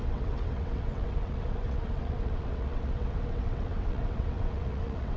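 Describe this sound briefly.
A vehicle engine idling steadily, with a low rumble and a steady hum, heard from inside the cab of an armored truck.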